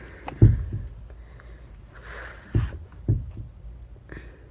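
A person breathing out and sniffing close to the microphone, with a few soft knocks.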